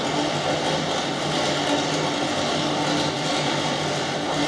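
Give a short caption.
Recorded rain sound in a stage soundtrack: a steady, unbroken hiss of falling rain with a low steady hum beneath it.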